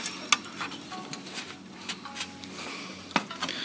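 A few faint clicks and taps, about half a second in and again near the end, from hands handling the front-panel wires inside an open computer case, over quiet room tone.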